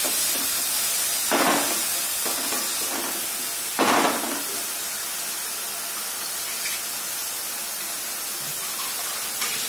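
Finely chopped onions sizzling in hot oil in a kadai, a steady hiss. A wooden spatula stirs and scrapes them through the pan twice, about one and a half and four seconds in.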